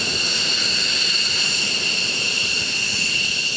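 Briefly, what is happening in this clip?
Twin-engine F-15E Strike Eagle jets taxiing. The engines give a steady, high-pitched turbine whine over a broad rumble.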